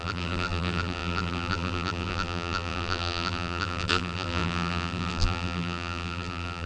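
Truck's turn-signal indicator ticking steadily and regularly in the cab, over the low drone of the engine and road noise.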